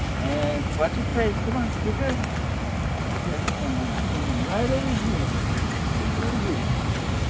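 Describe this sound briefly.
Steady rush of water running over a dam.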